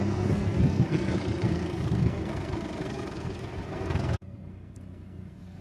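An engine running steadily close by, which stops abruptly about four and a half seconds in, leaving only a faint hum.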